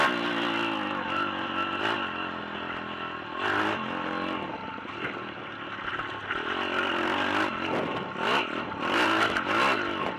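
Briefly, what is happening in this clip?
Pit bike engine revving up and down as it is ridden hard over a dirt track.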